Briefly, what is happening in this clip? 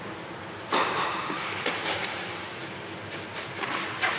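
Tennis ball struck by rackets and bouncing on a clay court during a rally: a string of sharp pops and thuds with a short echo under an air-dome roof.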